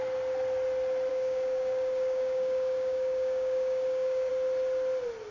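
Benchtop table saw running free with a steady whine. It is switched off about five seconds in, and the pitch falls as the blade coasts down.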